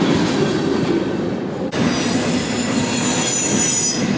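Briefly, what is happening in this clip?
Freight train of tank cars and hoppers rolling past at close range: a loud, steady rumble and rattle of wheels on rail.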